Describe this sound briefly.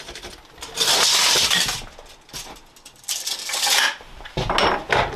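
Wood being handled and worked by hand: scattered knocks and rubbing.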